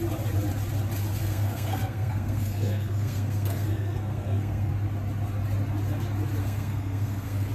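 Steady low mechanical hum of commercial kitchen equipment, with faint voices in the background.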